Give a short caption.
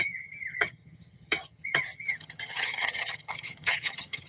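Mutton and bottle gourd frying in a kadai, sizzling loudly and cutting in and out abruptly.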